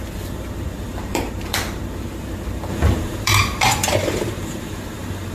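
Stainless-steel kitchenware knocking on a granite countertop: two sharp clicks less than half a second apart, then about three and a half seconds in a short clatter of metal clacks with a brief ring. The clatter fits a metal colander of soba noodles being set down on the counter.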